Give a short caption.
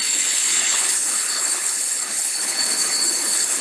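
Loaded coal hopper cars rolling slowly past, their steel wheels screeching against the rails in a steady high-pitched squeal, with a few short knocks from the cars.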